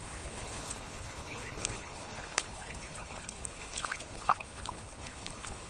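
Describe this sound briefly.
Hands squeezing and kneading wet caul fat in an enamel bowl: soft squelches and small scattered wet clicks and drips.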